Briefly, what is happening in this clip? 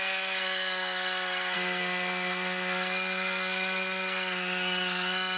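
Stihl 880 chainsaw with a 50-inch bar, its big two-stroke engine revving up to full throttle and held there as the chain cuts through a large log.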